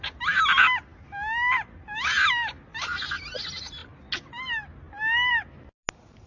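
Baby macaque crying: a string of about eight high, arched calls, each rising then falling in pitch. The calls stop about five and a half seconds in, and a single sharp click follows.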